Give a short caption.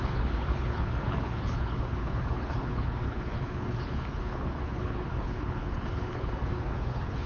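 Steady low rumble of a freight train approaching at speed in the distance, not yet passing.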